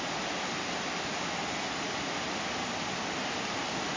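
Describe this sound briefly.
Waterfall pouring over rock ledges: a steady, unbroken rush of white water.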